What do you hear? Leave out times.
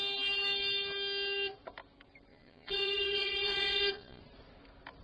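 A horn sounding two long blasts on a single steady note.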